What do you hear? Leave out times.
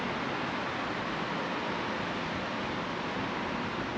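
Steady, even rushing background noise of an open-air metro platform, with no distinct events and no train passing.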